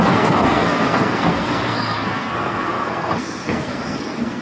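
Street traffic: a motor vehicle passing close, loudest at the start and fading away, with a few short high chirps near the end.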